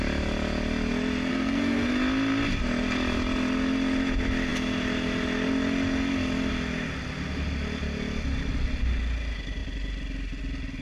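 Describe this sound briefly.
Dirt bike engine revving up and falling back again and again as it is ridden, with knocks and clatter from the bike over the bumps.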